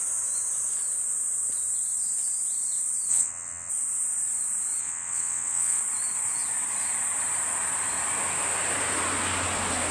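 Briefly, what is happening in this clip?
A loud, steady, high-pitched chorus of insects shrilling in summer woodland.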